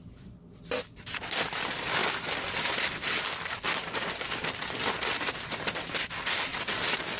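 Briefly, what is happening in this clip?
Butcher paper crinkling and rustling as it is folded tightly around a smoked pork butt.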